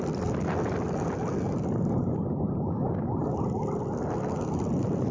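Steady wind buffeting on the microphone of a handlebar-mounted camera while riding, heard as a dense low rumble mixed with road noise. The higher hiss thins out for a second or so around the middle.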